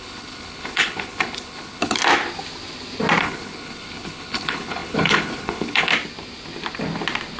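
Scattered light knocks and clicks of small plasticine pieces and a plastic knife being handled on a wooden tabletop, with the loudest knock a little over two seconds in.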